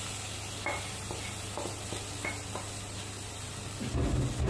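Marinated mutton sizzling in hot oil in a steel pressure cooker as it is browned, with a few light clicks of a wooden spoon, then louder stirring and scraping of the meat near the end.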